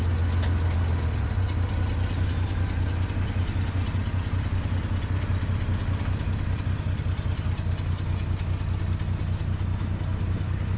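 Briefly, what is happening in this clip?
An engine idling steadily with a low, even hum.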